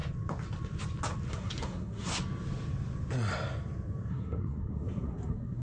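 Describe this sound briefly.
Scattered light knocks and clicks over a steady low hum.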